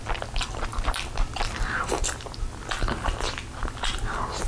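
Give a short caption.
Close-miked eating of chicken curry and fried rice by hand: a steady run of wet chewing, smacking and biting clicks.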